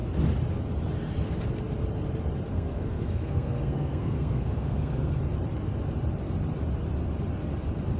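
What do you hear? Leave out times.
Inside a coach bus driving through a road tunnel: steady low engine and tyre rumble.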